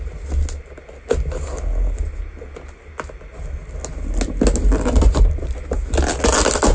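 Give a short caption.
Cardboard box being cut open with a knife: the blade scrapes and slits the packing tape, with irregular tearing of tape and cardboard and a few sharp clicks.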